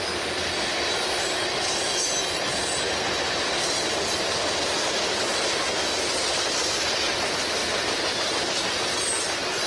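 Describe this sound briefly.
Freight cars of a Union Pacific manifest train rolling past close by: a steady, loud run of wheels on rail with clickety-clack over the joints.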